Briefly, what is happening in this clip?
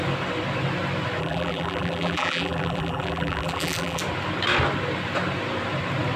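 Handling knocks as a metal RO booster pump is moved about on a plastic purifier cabinet.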